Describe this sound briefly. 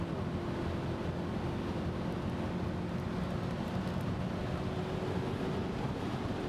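Mercedes-Benz C63 AMG's naturally aspirated 6.2-litre V8, heard from inside the cabin over road noise, pulling at speed. Its pitch climbs steadily.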